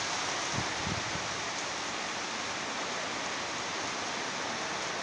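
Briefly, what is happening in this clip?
Heavy rain falling in a steady, even hiss.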